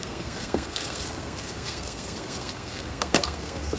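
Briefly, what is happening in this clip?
Hands crushing and crumbling chunks of reformed gym chalk mixed with cornstarch powder in a bowl: dense, irregular crunching and crackling with a few louder snaps as chunks break.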